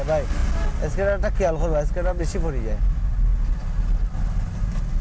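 Steady low rumble of a car's engine and road noise heard from inside the cabin as it moves slowly through traffic, with a man speaking over it for the first half.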